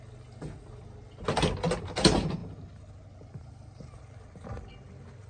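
Tractor engine running steadily at low revs, a constant low hum. About one and a half seconds in, a short run of loud rustling bursts.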